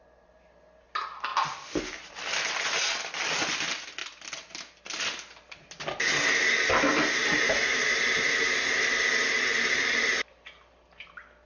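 Kitchen tap water pouring onto green grapes in a plastic colander in a stainless-steel sink. It splashes unevenly at first, then runs as a steady full stream for about four seconds and shuts off suddenly. A few light clicks of handling follow.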